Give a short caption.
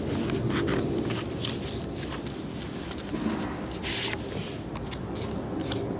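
Pages of a handmade paper journal being turned and handled: dry rustling and flapping of thick, layered aged papers and inserts.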